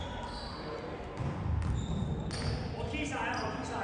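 Indoor basketball game: sneakers squeaking briefly on the hardwood court, a ball bouncing, and players calling out, with the sound echoing around a large sports hall.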